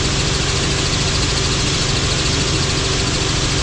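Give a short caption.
Helicopter in flight, heard from on board: its engine and rotor make a loud, even drone with a steady low hum that does not change.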